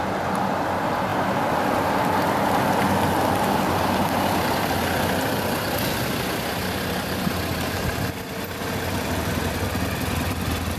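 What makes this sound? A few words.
motorcycle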